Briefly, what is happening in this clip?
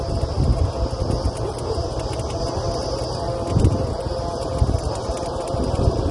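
Truck-mounted borewell drilling rig running with a steady low rumble, broken by irregular gusts of wind buffeting the microphone.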